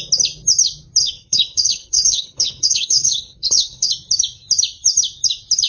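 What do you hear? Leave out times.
Saffron finches calling and singing.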